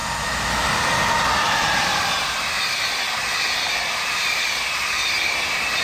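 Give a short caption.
An EU160 (Newag Griffin) electric locomotive hauling an Intercity passenger train passes at speed.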